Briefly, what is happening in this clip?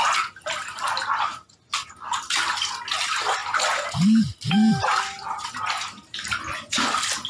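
Water splashing and gushing in irregular surges, with short quieter gaps.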